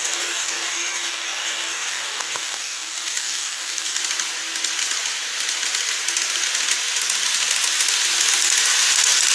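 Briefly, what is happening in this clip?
Model trains of the 787 series and 813 series running on the layout track: a steady fine rattle of small wheels on the rails with a faint steady motor hum.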